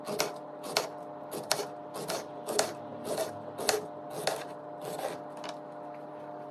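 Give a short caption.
Kitchen knife slicing through a large garden cucumber on a bamboo cutting board, each cut ending on the wood.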